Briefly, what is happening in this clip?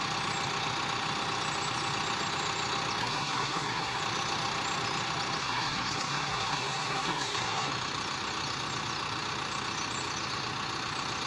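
John Deere 6115M tractor's four-cylinder diesel running steadily.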